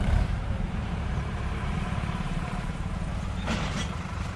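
Sonalika DI-745 III 50 HP tractor's diesel engine running steadily under way, a low, fast, even chug. A short burst of noise comes near the end.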